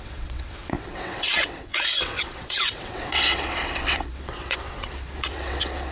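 A metal palette knife scraping over and smoothing a mashed-potato pie topping in a series of short, faint strokes.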